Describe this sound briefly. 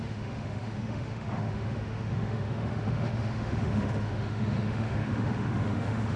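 Engine idling with a steady low hum that grows gradually louder.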